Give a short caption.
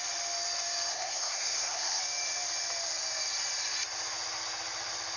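Large sawmill band saw running steadily with a loud high hiss as rain tree timber is fed through the blade.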